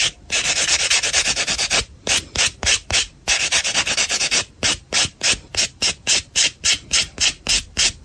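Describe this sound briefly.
Foam nail sanding block rubbed across long clear nails to smooth their surface: a few continuous scrubs.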